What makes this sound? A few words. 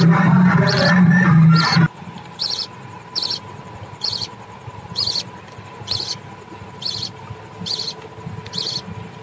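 budgie chick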